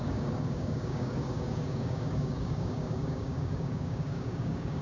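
Twin-engine jet airliner passing overhead: a steady low rumble of its engines.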